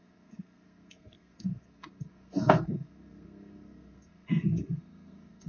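Computer keyboard keys and mouse buttons clicking: scattered short taps, the loudest about two and a half seconds in.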